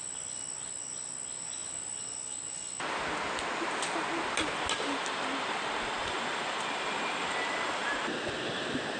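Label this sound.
forest ambience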